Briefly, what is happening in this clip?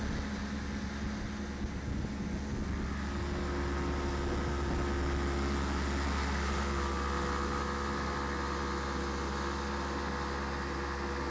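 Motorboat's Mercury 90 outboard engine running steadily at speed.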